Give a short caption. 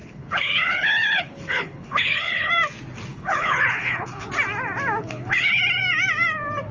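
Four-day-old puppies crying.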